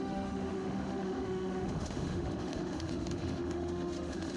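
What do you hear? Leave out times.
Bicycle riding noise picked up by a handlebar-mounted action camera: a steady rolling hum from the tyres on the paved path, with a few tones drifting slowly in pitch.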